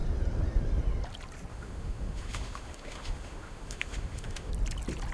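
Wind buffeting the microphone, heavy for about the first second and then easing, with scattered light clicks and ticks while a small fish is reeled in to the boat.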